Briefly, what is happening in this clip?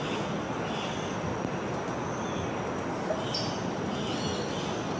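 Tropical forest ambience: an even hiss with short bird chirps repeated throughout and a thin, steady, high-pitched tone, broken by a few brief sharp taps.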